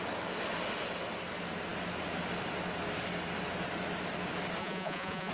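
A passing ship's diesel engine running with a steady low drone over a constant even hiss.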